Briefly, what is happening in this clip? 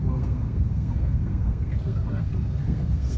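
Steady low rumble inside an Airbus A350 cabin on the ground, with faint voices in the background.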